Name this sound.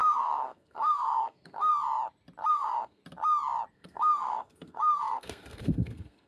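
zebra dove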